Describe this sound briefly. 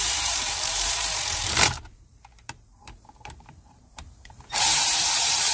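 Cordless electric ratchet running in two bursts as it drives in the Torx bolts holding a Kia K3's column-mounted electric power steering (MDPS) motor.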